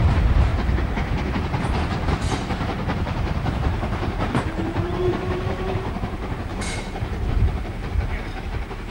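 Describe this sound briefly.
Steam locomotive at a station: steam hissing.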